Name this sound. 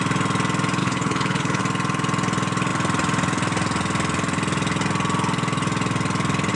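boat engine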